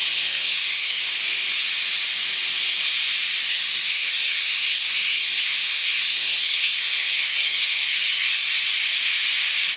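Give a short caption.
Class 75 tank steam locomotive 75 1118 rolling in with a loud, steady hiss of steam from its open cylinder cocks, growing louder as it passes.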